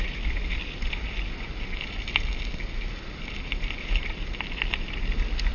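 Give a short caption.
Bicycle riding along a paved path: steady tyre rumble and wind on the microphone, with scattered small ticks and rattles from the bike.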